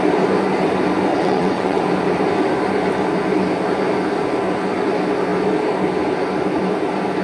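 Metal lathe running steadily with its four-jaw chuck spinning and no cutting under way, giving an even machine hum.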